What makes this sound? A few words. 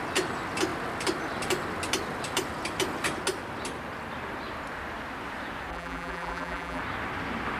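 crossing bell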